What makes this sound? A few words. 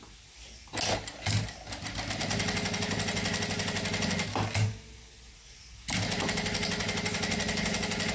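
sewing machine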